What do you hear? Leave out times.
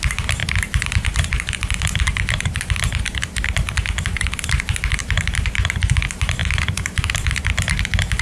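Typing sound test on a Heavy Shell Pare65 65% keyboard: an aluminium case with a flex-cut PCB, Domikey Astronaut switches and Domikey Fading keycaps.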